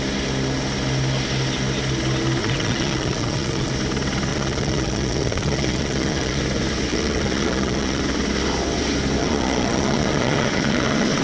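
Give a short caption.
AS350 Ecureuil helicopter's turbine and main rotor running on the ground.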